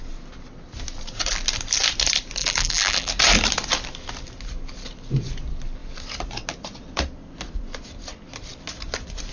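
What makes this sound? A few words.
card pack wrapper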